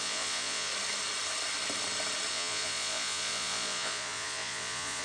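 Tap water running in a steady stream from a kitchen faucet into a stainless steel pot with a perforated insert, splashing on the water already in it.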